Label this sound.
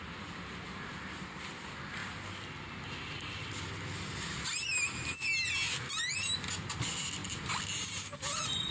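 squeal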